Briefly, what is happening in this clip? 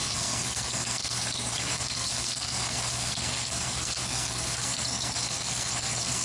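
Egg-marinated sole fillets frying in olive oil in a pan: a steady sizzling hiss with scattered small crackles and pops.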